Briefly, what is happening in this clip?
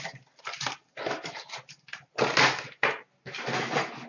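A cardboard trading-card box being opened and foil hockey card pack wrappers crinkling and tearing open, in irregular bursts of rustling and crackling.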